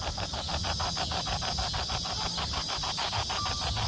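Spirit box ghost-hunting app sweeping through static, a steady chopped hiss of short pulses about eight a second.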